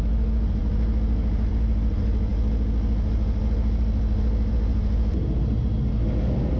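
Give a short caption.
Race car engine running hard at high revs, heard from inside the car, its note dropping and climbing again several times as the driver lifts and accelerates through the corners.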